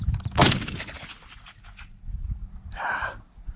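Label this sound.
shotgun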